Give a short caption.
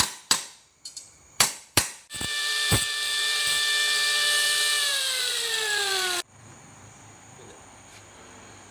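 Electric drill boring into a steel bracket clamped in a vise, the bit squealing with a wavering pitch.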